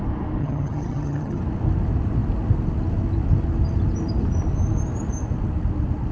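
Steady wind rumble on the microphone and tyre noise from riding along a concrete path. A bird chirps a few times in the second half.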